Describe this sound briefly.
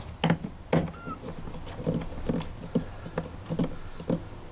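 Irregular small clicks, taps and scrapes of a screwdriver and electrical wires being handled at a plastic terminal connector strip, with a few sharper knocks.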